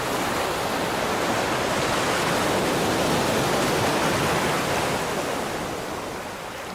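Ocean surf: a wave swells up, peaks about four seconds in, then washes back and fades away.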